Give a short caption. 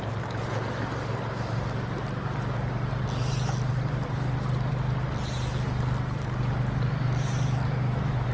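Steady rush of flowing creek water with a low, wavering rumble of wind on the microphone.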